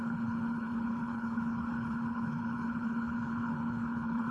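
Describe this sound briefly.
Eberspächer D1LC diesel air heater running steadily on test: an even hum with a constant low tone and a steady rush of air from its fan and burner, a sign that the salvaged unit has started and is running normally.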